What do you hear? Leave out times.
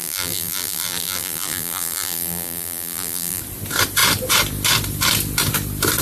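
North American beaver gnawing wood from a tree trunk with its incisors.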